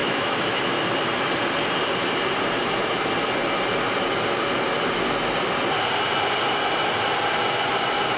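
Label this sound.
jet aircraft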